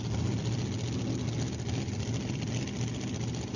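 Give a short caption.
Dragster engine idling roughly at the starting line.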